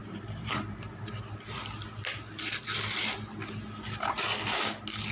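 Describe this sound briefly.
Brown paper and cardboard parcel wrapping being torn open by hand: several bursts of tearing and crinkling, with a few sharp clicks, over a steady low hum.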